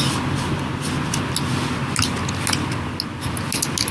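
Computer keyboard keys clicking in irregular, faint taps: someone typing.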